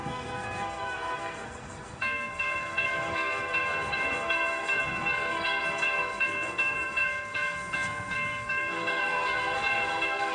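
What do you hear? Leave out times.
Freight locomotive's multi-chime air horn sounding long blasts with short breaks for a grade crossing.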